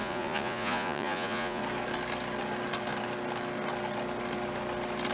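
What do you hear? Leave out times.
Electric vertical slow juicer running steadily with a constant motor hum, its auger crushing carrot, apple and other fruit pieces.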